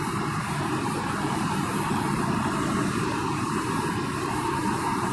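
Whiteboard being wiped with a duster: a steady rubbing swish across the board surface.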